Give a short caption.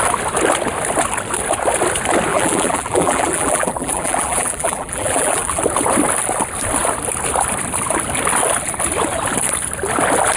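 Irregular splashing and sloshing of a dog wading through shallow floodwater, with its walker's steps in the water alongside.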